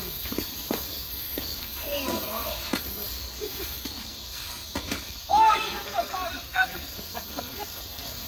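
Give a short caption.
Doubles tennis rallies.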